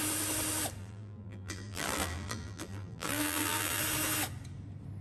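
Cordless drill-driver spinning out the bolts that hold the cam position sensors on a cylinder head, in two steady runs of about a second each, with a brief louder noise between them.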